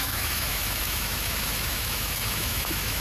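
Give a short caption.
Pork belly sizzling and frying on a hot cast-iron griddle.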